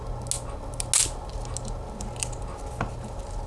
Sound effects > Objects / House appliances
WOODBrk-Blue Snowball Microphone, CU Branch, Snaps, Crackles Nicholas Judy TDC
A branch snapping and crackling.
Blue-brand, Blue-Snowball, branch, crackle, foley, snap